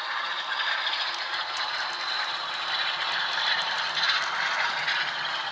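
Sound decoder in a model Class 46 diesel locomotive playing a recorded Class 46 engine through a small iPhone-type speaker, mixed with the model's wheels clattering on the track. It grows louder as the locomotive passes close, about three and a half seconds in.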